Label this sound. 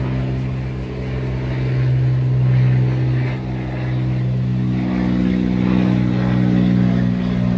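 engine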